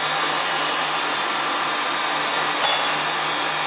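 Electric colloid-mill nut butter grinder running steadily, its motor giving a continuous hum and whir as liquid recirculates through the mill into the hopper. A brief sharp sound cuts in just under three seconds in.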